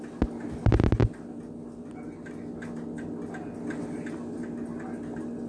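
A single sharp click, then a quick run of about five loud knocks a second in, followed by a faint steady hum with scattered light ticks.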